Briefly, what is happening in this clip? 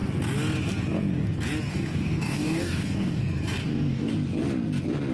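Several small dirt bike engines racing around a motocross track, revving up and down in overlapping rising and falling pitches as the riders shift and accelerate.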